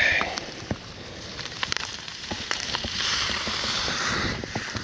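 Trout frying in butter in a cast skillet over a wood campfire: a loud sizzle in the first half-second as it goes into the butter, then steady hissing that swells again about three seconds in, with the fire's wood crackling and popping throughout.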